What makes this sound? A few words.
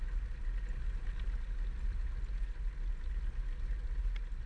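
water flow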